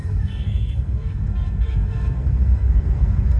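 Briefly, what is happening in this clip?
Heavy low rumble of a motor vehicle and road traffic.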